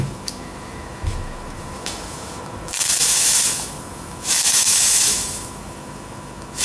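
Person vaping on a Goon 1.5 clone dripping atomizer: three breathy hisses of air drawn through the atomizer and vapour blown out, the first about three seconds in and the last near the end, with a few faint clicks before them.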